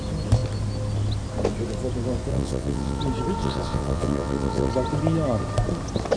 der weg zum garten. gotha, thüringen.
Gotha, Deutschland, 15 June